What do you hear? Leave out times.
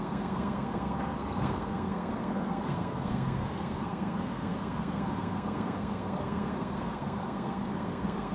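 Steady mechanical hum with a constant low tone and a higher constant whine over an even hiss, unchanging throughout.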